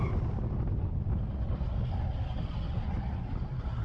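Seven Dwarfs Mine Train roller coaster cars running along the track at speed, a steady low rumble of the wheels on the rails with wind on the microphone.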